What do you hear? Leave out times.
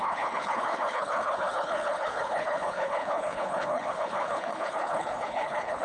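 HO scale model steam train running on the layout.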